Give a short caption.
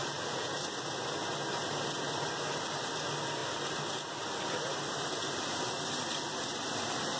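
2005 Hobart CNA-S conveyor dishwasher running: a loud, steady rush of water spraying inside the wash chamber along with the machine's running noise.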